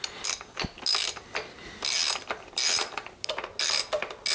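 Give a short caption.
Hand socket ratchet tightening a bolt: a few light clicks and clinks of parts being handled.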